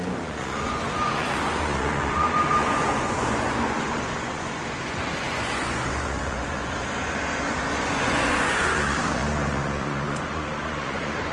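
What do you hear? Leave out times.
Road traffic: cars passing one after another with a low engine hum.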